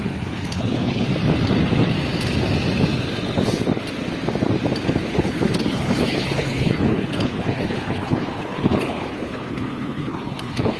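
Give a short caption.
Wind rushing over the microphone of a camera riding in a moving vehicle, over the steady rumble of road and traffic noise.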